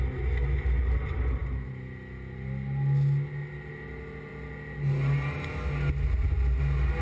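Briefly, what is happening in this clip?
Mazda MX-5 race car's engine heard from inside the cockpit at racing speed, revving hard and climbing in pitch through the gears.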